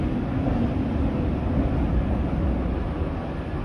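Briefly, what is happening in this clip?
SkyTrain metro train pulling into an underground station, its running rumble and low hum fading steadily as it slows to a stop.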